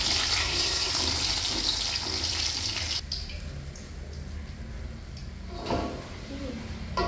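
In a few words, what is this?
water tap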